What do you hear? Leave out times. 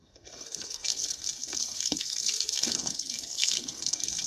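Running water splashing through a plastic air-purifier grille and onto a concrete floor as the grille is rinsed.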